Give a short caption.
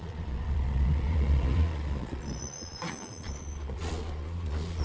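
Automated side-loader garbage truck working a recycling route: the diesel engine revs up several times to drive the hydraulic arm as it lifts and empties a recycling cart, with knocks and clatter of the plastic cart against the arm and hopper, and the truck pulling forward to the next cart.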